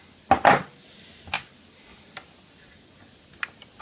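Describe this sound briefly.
Handling noise from an opened HP 560 access point.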